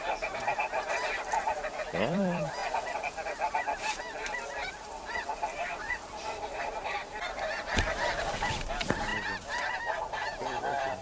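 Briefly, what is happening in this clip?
A large flock of snow geese calling continuously overhead, a dense chorus of many overlapping honks.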